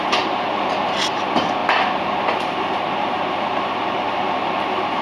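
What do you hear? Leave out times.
Steady hiss of cooking at the stove.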